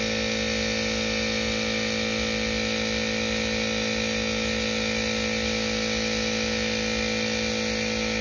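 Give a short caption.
Air compressor running steadily with a constant hum, under the even hiss of compressed air from a gravity-feed spray gun spraying paint.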